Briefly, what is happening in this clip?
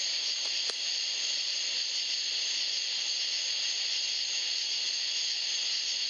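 Steady high hiss that does not change, the noise of the thermal rifle scope's own recording, with no shot or animal sound standing out.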